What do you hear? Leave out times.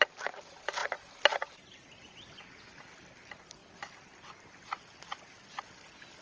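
Kitchen knife chopping fresh mint and parsley in a glazed clay bowl: sharp irregular taps of the blade striking the bowl, coming in short flurries with pauses between.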